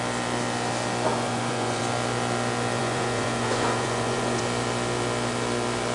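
Steady electrical mains hum with a faint hiss underneath: room tone picked up through the lecture-hall sound system, with no one speaking.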